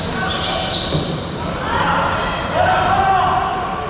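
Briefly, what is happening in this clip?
A floorball game in play in a reverberant sports hall: players shouting and calling to each other, with scattered knocks of sticks and the plastic ball and footfalls on the court floor.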